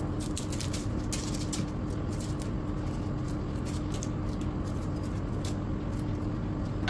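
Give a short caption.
Knife peeling shallots by hand: small scattered clicks and scrapes of the blade against the papery skins, over a steady low hum.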